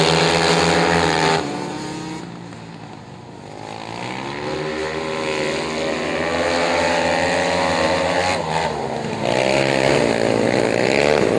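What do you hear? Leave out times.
Small quad ATV engines racing, pitch rising and falling as the riders throttle through the corners.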